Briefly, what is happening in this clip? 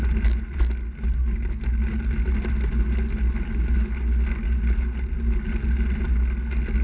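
Steady wind rumble on the microphone of a camera riding low on a moving handbike, mixed with tyre noise on the asphalt.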